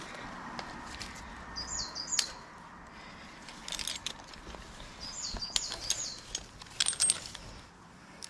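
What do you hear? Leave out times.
Sharp metallic clinks and knocks, a few at a time at irregular intervals.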